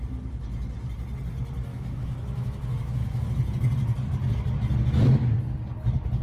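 Engines of classic cars driving slowly past, running with a deep, steady note that grows louder. The loudest is a late-1960s Ford Mustang fastback passing close and pulling away, peaking about five seconds in.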